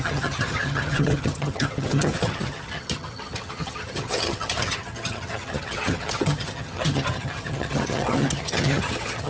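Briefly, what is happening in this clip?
Dogs panting while they move about and play on soft dog beds, with scuffling and a few sharp thumps.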